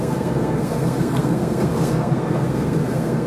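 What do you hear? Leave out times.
Steady drone of a KiHa 40 diesel railcar's engine and running gear, heard from inside the carriage.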